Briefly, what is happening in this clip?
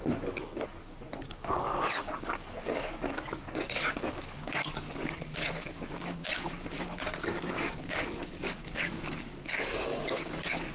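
Close-miked eating sounds: noodles being slurped and chewed, with many small sharp clicks of chopsticks against plates and bowls.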